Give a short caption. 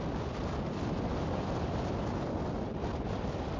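Wind buffeting the camcorder microphone, a steady rumble with a fainter hiss over it.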